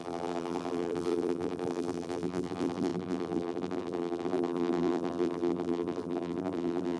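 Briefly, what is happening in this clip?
Hamburg S-Bahn class 472 electric multiple units.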